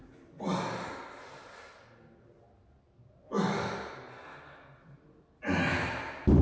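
Heavy, forceful exhales from a man doing bent-over dumbbell rows, four breaths about two seconds apart, each fading off in the hall. The last, near the end, is the loudest and comes with a deep thump.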